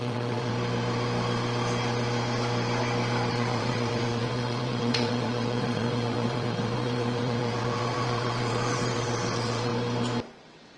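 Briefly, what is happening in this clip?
Bandsaw running with a steady hum as its blade cuts through a butternut block.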